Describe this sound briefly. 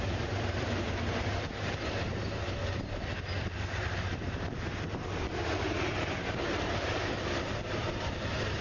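Amtrak Superliner bilevel passenger cars rolling past at close range, a steady rumble of steel wheels on the rails with faint clickety-clack.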